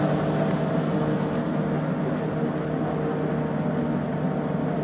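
A machine running with a steady low hum.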